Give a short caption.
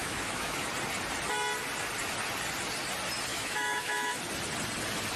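Steady hiss of heavy rain and tyres on a flooded city street, with vehicle traffic passing through standing water.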